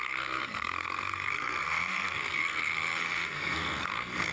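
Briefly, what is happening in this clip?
Four-stroke race quad's engine at full race pace, heard close up from the onboard mount, revving up and down again and again with the throttle and gear changes.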